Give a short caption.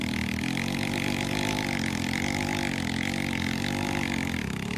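Two modified Hero Splendor and HF Deluxe single-cylinder motorcycles revving hard under load while pulling against each other in a tug-of-war. Their engine notes rise and fall over and over as the throttles are worked.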